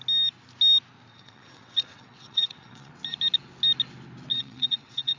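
Garrett Pro-Pointer pinpointer beeping as it is probed around a dig hole for a buried target. It gives two longer beeps near the start, then a quick, irregular run of short high chirps from about three seconds in.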